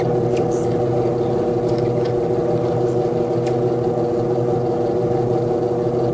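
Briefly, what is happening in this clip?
A steady low hum made of several fixed tones.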